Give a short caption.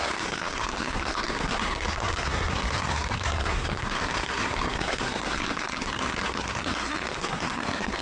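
Steady rain falling, an even hiss dotted with many small drop ticks.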